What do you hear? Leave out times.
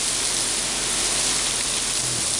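Heavy rain pouring steadily onto a concrete forecourt, an even rushing hiss.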